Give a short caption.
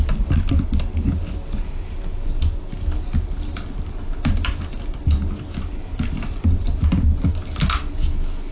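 Hands rummaging among plastic gel pens in a clear plastic case: scattered sharp clicks and rattles of plastic on plastic, with dull handling thumps.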